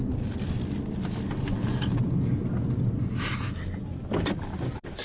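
Steady low rumble of a Honda car's engine and tyres heard from inside the cabin as it drives slowly along a street, with a couple of short hissy flares about three and four seconds in.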